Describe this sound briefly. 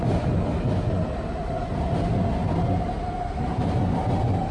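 Kawasaki C151B metro train running through the station without stopping and moving away.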